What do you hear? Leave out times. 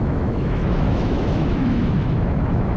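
Kawasaki W800 air-cooled parallel-twin motorcycle engine running on the road at speed, heard under loud wind rush on the helmet or bike microphone.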